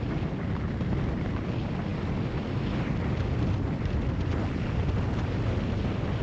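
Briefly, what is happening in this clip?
Steady rush of wind buffeting a helmet-mounted camera's microphone on a moving motorbike, with engine and road noise underneath.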